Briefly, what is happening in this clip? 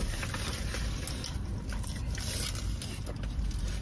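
Chewing with scattered small clicks and rustles as a small plastic sauce cup is picked up and sipped from, over a steady low rumble in the car cabin.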